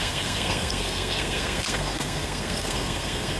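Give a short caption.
Forest insects calling.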